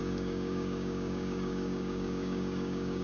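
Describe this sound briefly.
Small air compressor running with a steady hum, feeding a wooden UGears pneumatic engine kit that runs only just. Much of the air leaks past the kit's main piston and piston valve.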